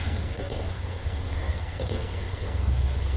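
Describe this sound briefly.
Computer mouse button clicking.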